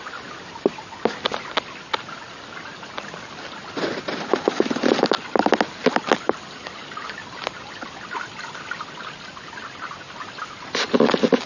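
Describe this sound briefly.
Small garden-pond fountain trickling and splashing steadily into the water.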